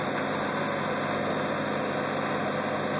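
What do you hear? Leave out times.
Massey Ferguson 96 backhoe loader's diesel engine running steadily while its boom works, with a few brief knocks.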